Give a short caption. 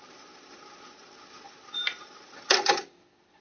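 Teac AD-RW900 cassette deck transport.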